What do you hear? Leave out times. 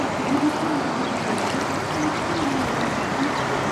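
River water rushing and splashing along a canoe.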